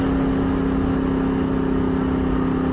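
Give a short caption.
Stock car's V8 engine running flat out at racing speed, heard inside the cabin as a loud, steady drone over road and wind noise, its pitch shifting a little a few times.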